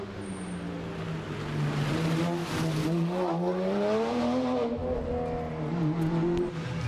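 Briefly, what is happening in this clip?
Rally cars' engines revving hard as the cars come through a tight corner one after another, the pitch falling as they slow and climbing again as they accelerate away.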